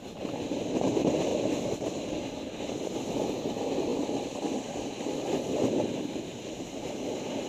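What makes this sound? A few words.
snowboard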